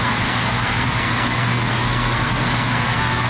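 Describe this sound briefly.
Two outdoor air conditioner condenser units, a Goodman and an older unit, running side by side: a steady low hum under an even rush of fan air.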